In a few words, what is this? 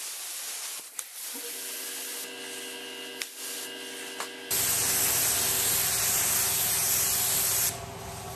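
spray gun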